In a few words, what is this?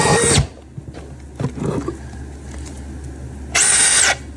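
cordless drill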